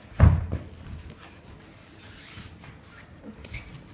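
One short, heavy thud about half a second in, then faint shuffling of bare feet and bodies on the ring mat.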